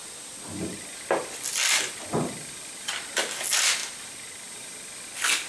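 Hands placing slices of processed cheese onto an omelette on a parchment-lined baking tray: a handful of short, separate rustles, crinkles and soft taps of paper and wrapping being handled.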